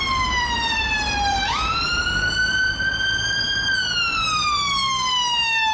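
UK NHS ambulance siren sounding a slow wail. The pitch slides slowly down, jumps back up just under two seconds in, climbs, then slides down again near the end, over a low traffic rumble.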